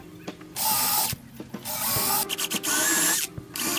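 Cordless drill boring into the end grain of a wooden post. It runs in several short bursts, its motor whining up each time the trigger is pulled and stopping between them.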